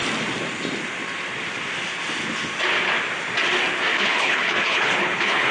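Excavator demolishing a building: a steady mechanical din, then from about halfway a run of five or so loud crashes and scrapes of breaking debris.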